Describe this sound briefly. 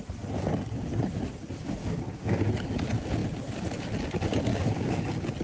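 Sled sliding down a packed-snow trail: a continuous rough scraping rumble of the sled on the snow that swells and dips with the bumps in the track.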